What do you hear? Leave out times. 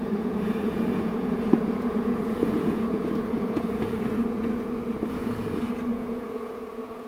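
A colony of honeybees swarming over an exposed comb, buzzing steadily as they are smoked.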